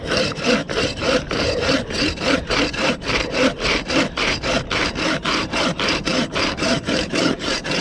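Hand saw cutting through a wooden log, in quick even back-and-forth strokes, about four a second.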